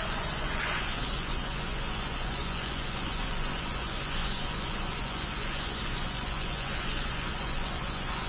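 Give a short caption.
Gravity-feed airbrush spraying.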